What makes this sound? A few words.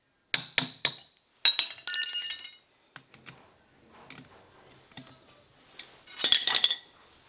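hoof rasp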